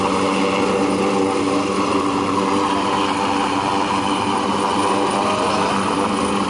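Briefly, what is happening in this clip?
Helicopter flying low overhead.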